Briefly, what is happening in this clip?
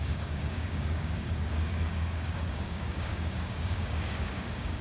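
Freight train of loaded open-top hopper cars rolling past close by.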